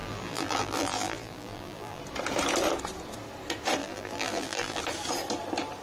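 Scattered light clicks and clinks of small metal tools and steel stencils being handled on a repair bench, in irregular ones and twos with a short cluster about two and a half seconds in.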